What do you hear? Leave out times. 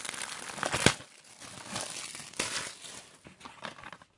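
Plastic shrink wrap crinkling and tearing as it is peeled off a DVD case.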